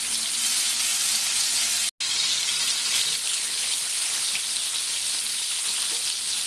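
Pieces of marinated tuna shallow-frying in hot oil in a pan: a steady sizzle. The sound cuts out briefly a little under two seconds in.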